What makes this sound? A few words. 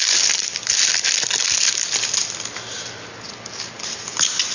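packaging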